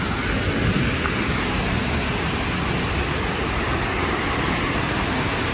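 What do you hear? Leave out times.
Steady rushing roar of Bảo Đại waterfall.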